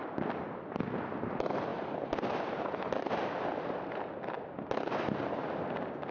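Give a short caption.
Fireworks going off in quick succession, one sharp bang after another, each trailing off as the next begins, with no pause.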